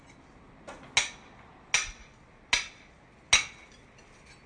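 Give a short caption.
Club hammer striking a thin plugging chisel, raking old mortar out of brick joints by hand.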